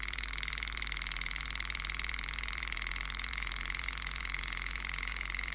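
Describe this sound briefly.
Super EZ graver handpiece hammering a 98-degree carbide graver into 304 stainless steel.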